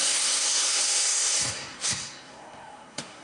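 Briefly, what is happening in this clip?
Cordless drill/driver driving a screw through a hinge into wood.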